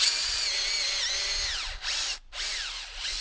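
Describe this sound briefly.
DeWalt cordless drill boring screw holes through a short wooden block, in three runs.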